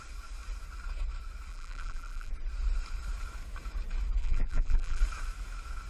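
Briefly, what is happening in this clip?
Wind rumbling on the microphone of a camera carried by a skier on the way down, with skis hissing over the snow.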